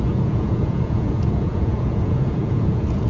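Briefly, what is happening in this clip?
Steady cabin noise of a Boeing 777-300ER in flight: a deep, even rumble of airflow and engines.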